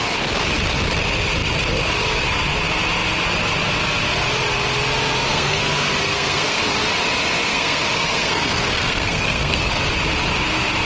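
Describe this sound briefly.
Dirt-track race car engine running at racing speed, heard very loud from inside the cockpit.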